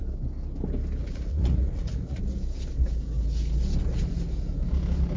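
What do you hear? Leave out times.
Suzuki Karimun kei car driving, heard from inside the cabin: a steady low engine and road rumble with a few light knocks.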